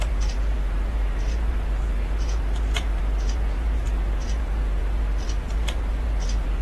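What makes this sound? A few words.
ticking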